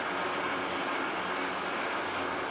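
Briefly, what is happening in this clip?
Montaz Mautino basket lift running, its haul rope passing over the line sheaves.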